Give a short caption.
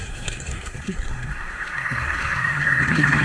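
Scuba diver breathing underwater through a regulator.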